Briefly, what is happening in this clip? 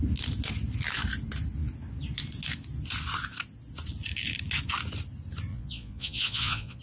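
Knife cutting and peeling a fresh bamboo shoot: crisp cracks and tearing as the blade goes through the shoot and its husk.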